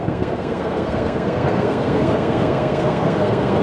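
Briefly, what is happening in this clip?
Massey Ferguson tractor's diesel engine running steadily under way as the tractor drives along a road, heard from the driver's seat.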